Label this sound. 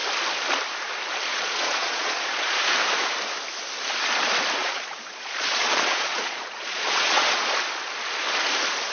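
ocean waves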